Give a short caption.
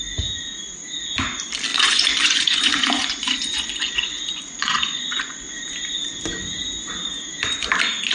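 Juice poured from a carton into plastic cups: a faint splashing trickle of liquid, with a few light clicks from handling the carton and cups.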